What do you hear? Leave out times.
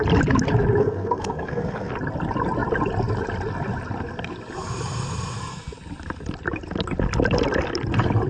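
Scuba regulator breathing underwater: long surges of exhaled bubbles, with short hissing inhalations in between.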